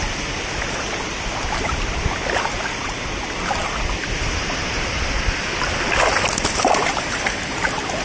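Shallow reservoir water lapping steadily, with a few small splashes about six to seven seconds in as hands work a fish into a mesh keep net in the water.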